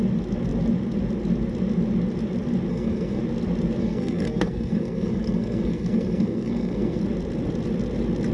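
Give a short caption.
Steady wind rumble buffeting the microphone of a camera on a moving road bike, mixed with road noise. One sharp click late on.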